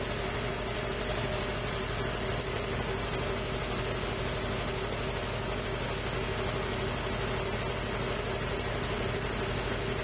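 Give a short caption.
Quincy QR-325 5-horsepower air compressor running steadily.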